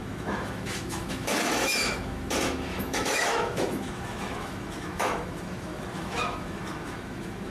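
Clanks and rattles of a home gym cable machine as the cable handles are pulled and let back during seated rows: a loud clattering burst about one and a half seconds in, another around three and a half seconds, and a single sharp clank a little after five seconds.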